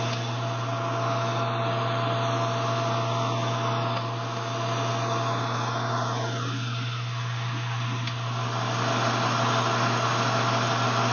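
Shop machine tool's motor running with a steady, unchanging hum while a small part is being made.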